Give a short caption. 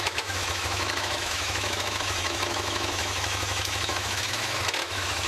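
2009 Polaris Sportsman 550's single-cylinder engine running loud, its drive-belt clutches uncovered, with about five sharp pops spread across the run. The owner takes the popping for a fault inside the transmission, on its right side.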